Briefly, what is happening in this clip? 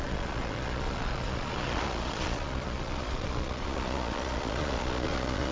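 Scooter engine running under way, its pitch rising and falling as the throttle changes, over a heavy, steady low rumble of wind and road noise.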